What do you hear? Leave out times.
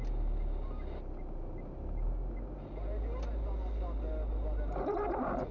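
Inside a slowly moving car on a wet road: steady low engine and tyre rumble.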